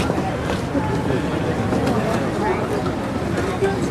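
Indistinct chatter of several people talking at once close by, no single voice standing out, with a few short clicks.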